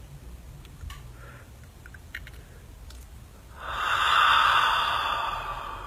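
A woman's long, audible breath out through an open mouth about three and a half seconds in, rising quickly and fading away over about three seconds: a deep meditative exhale. A few faint clicks come before it.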